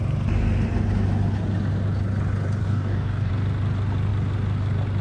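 Truck engine idling steadily, an even low hum.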